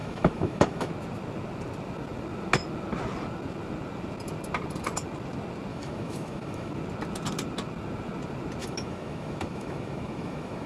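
Scattered sharp clicks and clinks of steel on steel as fixture clamps and a locking clamp are set into the holes of a perforated steel welding table to hold down a steel tube frame, over a steady background hum.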